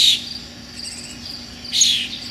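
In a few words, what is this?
birds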